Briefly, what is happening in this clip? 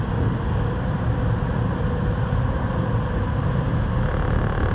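TTC Line 2 subway train running through a tunnel.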